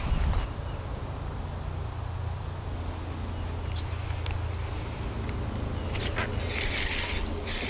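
Steady low wind rumble on the microphone, with a short hiss near the end.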